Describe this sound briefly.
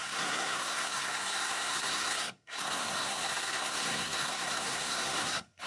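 Handheld electric power tool working bamboo.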